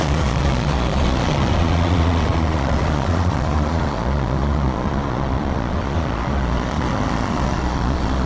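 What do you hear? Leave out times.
City street traffic.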